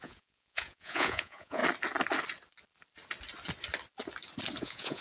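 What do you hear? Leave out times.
Footsteps on loose rock and gravel during a steep descent: uneven crunches and scrapes, faint.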